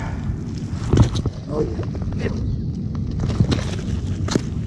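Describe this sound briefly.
Stones and pebbles on a rocky shore knocking and clattering as rocks are turned over by hand, in scattered sharp clacks over a steady low background rumble.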